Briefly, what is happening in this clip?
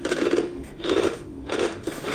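A person chewing gluten-free crackers.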